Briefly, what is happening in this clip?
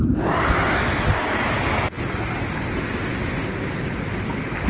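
Swimming-pool water heard through a camera's microphone moving in and out of the water.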